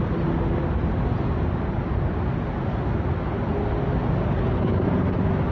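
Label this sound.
helicopter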